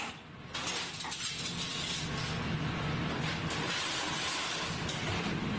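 Tap water running into a stainless steel sink over a steady low machine hum, with a brief dip in level about half a second in.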